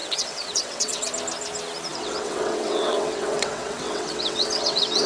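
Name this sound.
songbird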